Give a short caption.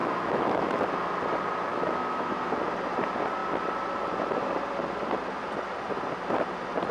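Peugeot 106 GTI's 16-valve four-cylinder on Jenvey individual throttle bodies, heard from inside the cabin at track speed: loud induction and engine noise, swelling and easing through the lap, with many sharp crackles.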